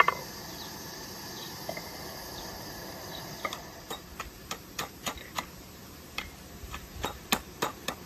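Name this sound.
metal plate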